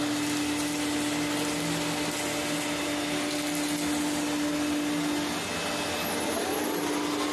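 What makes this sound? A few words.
vacuum cleaner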